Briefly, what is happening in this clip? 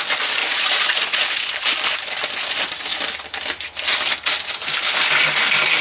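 Plastic LEGO polybag crinkling and crackling as it is torn open and shaken.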